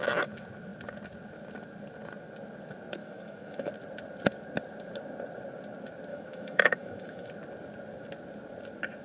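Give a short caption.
Underwater sound picked up through a camera housing.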